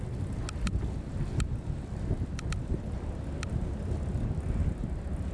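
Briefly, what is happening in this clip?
Wind buffeting the microphone of a chest-mounted camera on a moving bicycle: a steady low rumble.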